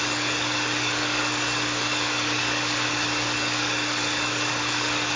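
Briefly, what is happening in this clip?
Hair dryer running steadily: a constant rush of air with a steady high whine and a low hum beneath it.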